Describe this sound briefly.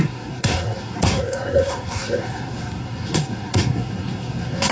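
Kitchen knife knocking on a wooden chopping board while garlic and onion are cut: about nine sharp separate knocks at uneven spacing.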